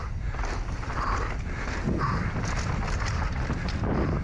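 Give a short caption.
Wind buffeting an action camera's microphone on a fast mountain bike descent, with a steady low rumble and frequent short knocks and rattles from the bike over rough ground.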